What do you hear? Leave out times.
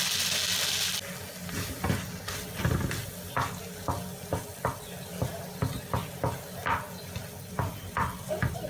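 A wooden spatula stirring and scraping a fried onion and tomato mixture around a non-stick frying pan.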